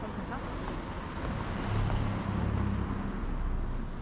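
A car passing close by on the street, its engine and tyres swelling up about halfway through and fading again, over steady street background.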